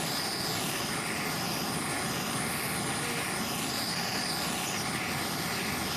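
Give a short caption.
Handheld propane torch burning steadily as it heats an oxalic acid vaporizer, a constant hissing roar.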